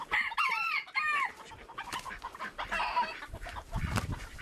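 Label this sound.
chicken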